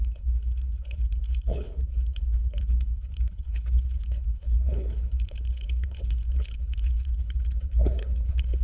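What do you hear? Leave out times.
Sea water moving.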